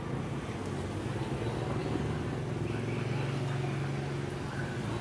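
A steady low engine hum among street noise, with faint voices in the background.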